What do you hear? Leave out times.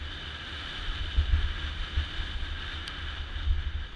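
Wind rushing over a point-of-view camera's microphone, with rumble, thumps and rattle from a bike riding a rough dirt trail at speed. It builds steadily and is loudest.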